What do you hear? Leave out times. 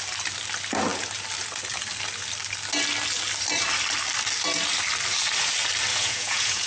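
Peeled small shrimp sizzling in hot oil and fried garlic in a metal wok, being stir-fried so the flesh firms up. A steady sizzle, with the spatula knocking sharply against the pan several times.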